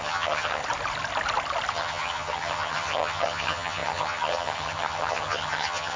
Sound of water, Small streams
Zoom H2n MS+XY